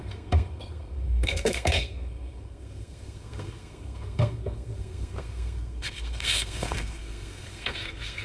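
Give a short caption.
Scattered light knocks and clatter of household items handled on a kitchen counter, over a low handling rumble.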